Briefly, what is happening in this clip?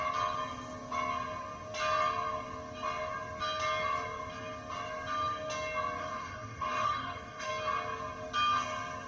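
Church bells ringing without pause, many strikes in quick irregular succession with their tones ringing on over one another.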